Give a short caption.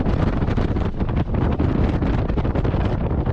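Heavy wind noise buffeting the microphone of a car at speed on track, with the engine running underneath.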